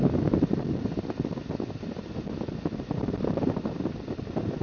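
Wind rushing and buffeting over the fairing-mounted camera's microphone on a Harley-Davidson Electra Glide touring motorcycle riding at highway speed, a steady low-pitched roar with the bike's running mixed in.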